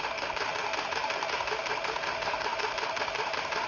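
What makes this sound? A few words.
automaton mechanism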